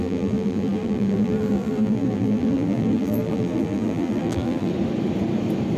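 Airbus A321neo's CFM LEAP-1A jet engines running steadily at low power, heard from inside the cabin as a loud, even drone with a steady hum over it while the aircraft taxis.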